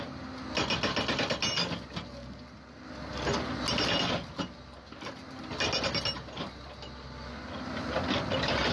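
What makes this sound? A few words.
hydraulic breaker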